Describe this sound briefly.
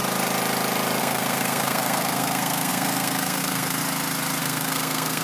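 Power washer running steadily, its motor hum under the hiss of the water spray on a wide fan setting.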